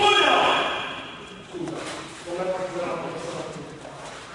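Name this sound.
pad strike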